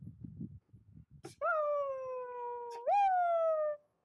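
A man's mock crying, in play: two long, loud wailing cries, the first sliding slowly down in pitch, the second jumping up and then sliding down again. Before them, for about the first second and a half, there is only soft low rumbling.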